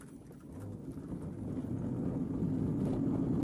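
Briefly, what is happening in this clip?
Car driving over cobblestone streets, heard from inside the cabin.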